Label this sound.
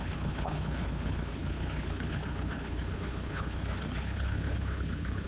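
car engine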